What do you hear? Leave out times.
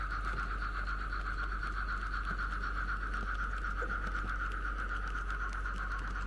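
Märklin H0 model steam locomotive running past on the layout.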